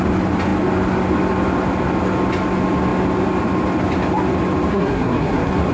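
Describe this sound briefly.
Interior running sound of a 205 series 600 subseries electric multiple unit, a train with field-added excitation control, travelling between stations. A steady hum of a few fixed tones sits over continuous wheel-on-rail rumble, with a few faint clicks.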